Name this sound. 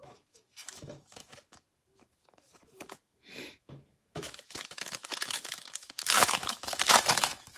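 foil wrapper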